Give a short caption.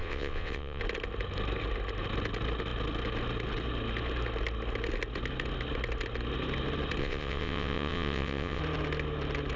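Honda TRX450 ATV's single-cylinder four-stroke engine running under load as the quad rides a dirt trail, its pitch rising and falling several times as the throttle is worked, over steady wind and trail noise.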